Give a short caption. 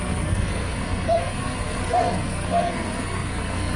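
WhiteGMC Heil FL garbage truck's diesel engine idling.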